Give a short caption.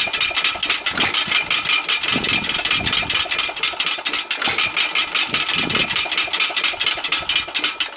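A 1916 Fairbanks Morse 1.5 hp headless hit-and-miss stationary engine running.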